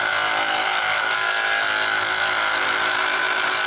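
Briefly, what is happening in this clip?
Handheld percussion massage gun running steadily with its head pressed into the muscles of the upper back, giving a continuous motor buzz.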